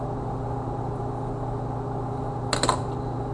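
A steady low machine hum holding a few even tones, with a brief short noise just before two and a half seconds in.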